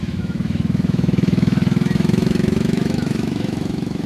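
Small motorbike engine running close by, its evenly pulsing beat growing louder to about halfway through and then easing off.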